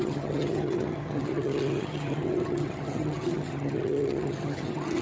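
Domestic pigeons cooing: a steady run of low coos that rise and fall, coming about one a second and overlapping. There is a sharp click at the very end.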